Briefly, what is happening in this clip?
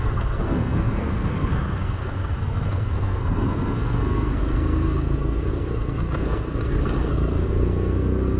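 AKT TT 200 DS single-cylinder motorcycle engine running under way.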